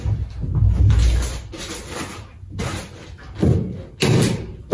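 Kraft-faced fiberglass insulation batt being handled and pressed into a stud wall cavity: crinkling and rustling of the paper facing, broken by several sharp knocks, the loudest about four seconds in.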